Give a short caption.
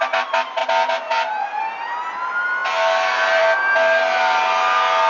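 Fire dispatch two-tone page.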